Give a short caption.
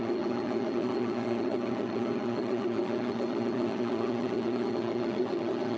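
Precision Matthews PM1236T gear-head metal lathe running steadily, a constant hum with two low tones, as a boring bar takes a light chamfering cut on a titanium ring held in the three-jaw chuck.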